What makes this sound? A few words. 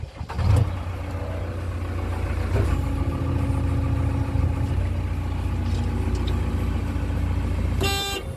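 backhoe loader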